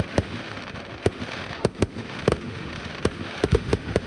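Fireworks display: aerial shells bursting in quick, irregular succession, about a dozen sharp bangs over a steady background rumble.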